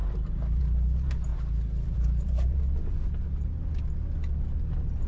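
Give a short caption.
Mitsubishi Pajero 4x4 rumbling low as it crawls over a rough, overgrown bush track, heard from inside the cabin, with light knocks and rattles.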